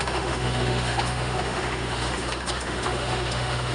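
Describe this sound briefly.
Komatsu bulldozer's diesel engine running steadily under load.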